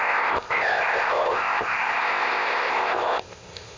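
A radio voice transmission buried in heavy static, its sound squeezed into a narrow telephone-like band over a steady low hum. The transmission cuts out abruptly about three and a half seconds in.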